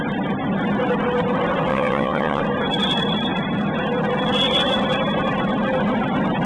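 Loud, steady crowd noise in an indoor sports hall: spectators cheering right after the final buzzer of a home basketball win.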